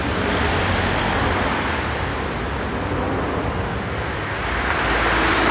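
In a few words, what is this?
traffic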